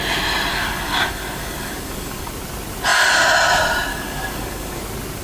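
A woman breathing in, then letting out a long, heavy sigh about three seconds in.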